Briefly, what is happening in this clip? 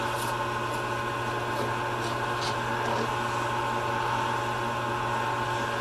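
Lathe running steadily while a turning tool cuts a black acrylic pen blank: a steady motor hum under a continuous scraping rasp from the cutting, with a few sharp ticks scattered through it.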